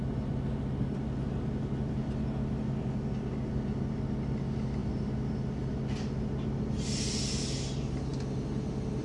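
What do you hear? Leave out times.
Inside a moving train: the steady low rumble and drone of the train running.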